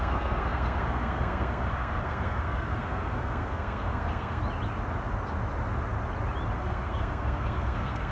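Small birds chirping in quick, repeated short notes, busiest around the middle and again near the end, over a steady low background rumble.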